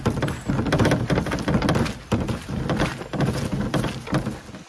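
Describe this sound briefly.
Footsteps crunching on a dry-leaf-covered dirt road, with gear rustling, as someone walks under a heavy load.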